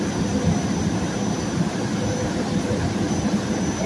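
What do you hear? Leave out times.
GE Silverliner IV electric multiple-unit train standing at a platform, its onboard equipment running with a steady low hum and whoosh.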